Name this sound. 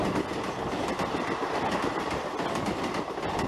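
passenger train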